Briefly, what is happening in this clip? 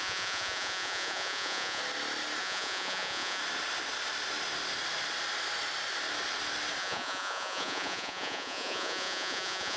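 Power drill boring through a stack of paperback books, shredding the paper as it goes.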